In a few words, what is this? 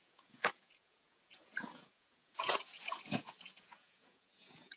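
bird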